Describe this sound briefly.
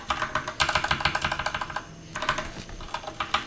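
Typing on a computer keyboard: quick runs of key clicks in two bursts.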